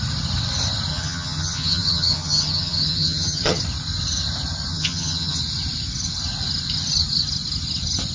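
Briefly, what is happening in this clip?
Crickets chirping in repeated high, pulsed trills that swell several times, over a steady low rumble, with a few sharp light clicks from utensils and food on the dish.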